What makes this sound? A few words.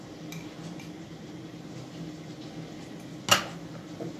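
spoon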